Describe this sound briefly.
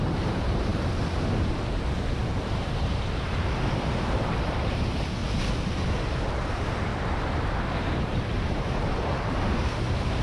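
Sea surf washing and surging against a rocky shore, with steady wind buffeting the microphone as a low rumble.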